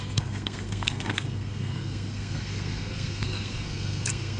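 Paper bag crinkling as a pastry is handled in it, with a few sharp clicks, over a steady low hum.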